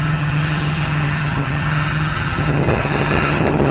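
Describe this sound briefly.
De-icing truck spraying de-icing fluid over a Boeing 737's wing: a steady mechanical engine drone with the rushing hiss of the spray.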